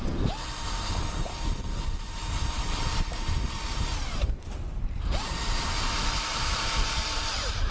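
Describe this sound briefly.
Cordless drill-driver driving ordinary wood screws through corrugated galvanised steel sheet into a timber board.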